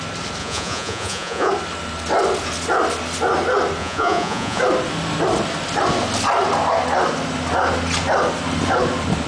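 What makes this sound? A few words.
dog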